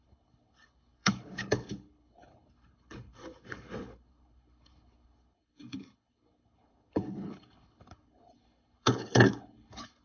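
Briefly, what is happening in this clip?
Dry pancake mix scooped and tipped from a plastic measuring cup into a stainless steel bowl, heard as several short separate scrapes and pours.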